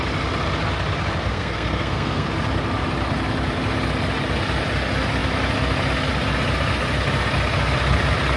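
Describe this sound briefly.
Peterbilt 579's Paccar MX-11 inline-six diesel idling steadily.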